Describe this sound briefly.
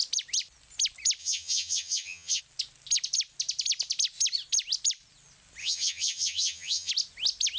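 Bar-winged prinia (ciblek) singing hard.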